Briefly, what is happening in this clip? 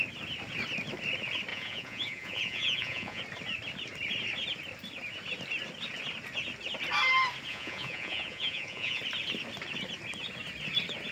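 A large flock of week-old domestic ducklings peeping nonstop in a dense, high-pitched chorus.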